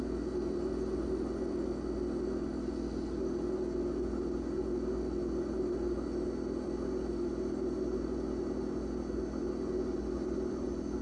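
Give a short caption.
Steady low hum of room noise, unchanging throughout.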